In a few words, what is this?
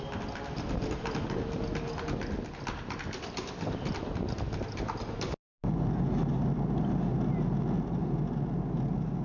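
bucket drums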